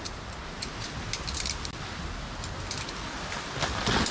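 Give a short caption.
Nylon tent fabric rustling as the rain fly is pulled off a dome tent.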